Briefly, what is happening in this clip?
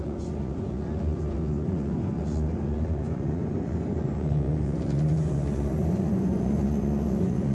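Cabin sound of a 2002 New Flyer D40LF transit bus under way: its Detroit Diesel Series 50 diesel engine and Allison transmission run with a steady low drone.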